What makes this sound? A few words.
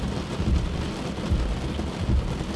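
rain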